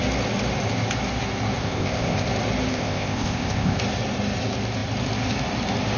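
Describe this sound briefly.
Eel sizzling on a charcoal grill grate over a steady low hum.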